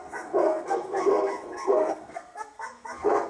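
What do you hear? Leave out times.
A litter of two-week-old hovawart puppies crying almost without a break: many short, high, overlapping squeaks and whines.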